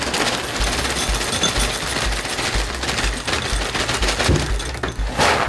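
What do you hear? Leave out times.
Honey Nut Cheerios poured from the bag into a ceramic bowl: a dense, continuous rattle of many small pieces hitting the bowl.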